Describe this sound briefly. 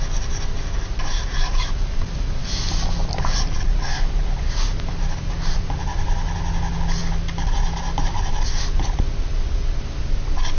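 Apple Pencil tip stroking and tapping on an iPad's glass screen: an irregular run of short scratchy strokes and small clicks.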